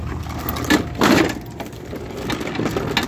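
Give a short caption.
Walk-behind push mower being pushed over concrete, its wheels and deck rattling and clattering.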